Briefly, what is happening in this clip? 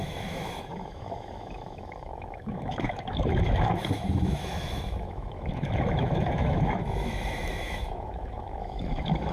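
Scuba diver breathing through a regulator underwater.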